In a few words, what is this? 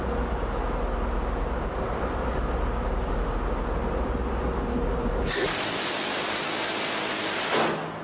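naval gun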